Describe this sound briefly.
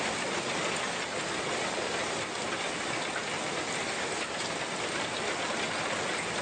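Heavy rain pouring steadily onto a tile roof and its metal sheeting: a dense, even rush that does not let up.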